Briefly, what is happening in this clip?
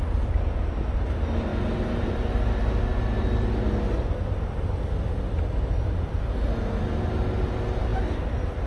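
A heavy rotator tow truck driving under way: a diesel engine runs over a steady low rumble of road noise, and its tone steps up and down in pitch several times through the gears.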